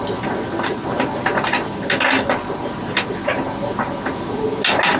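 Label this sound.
pliers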